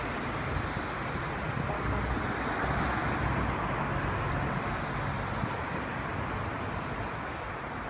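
Road traffic noise: a steady rush of passing vehicles that swells a little two and a half to three and a half seconds in, with one short click about five and a half seconds in.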